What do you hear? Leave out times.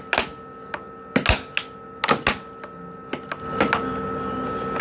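Air hockey puck and plastic mallets clacking in an irregular rally, with some hits in quick clusters of two or three, over a steady hum.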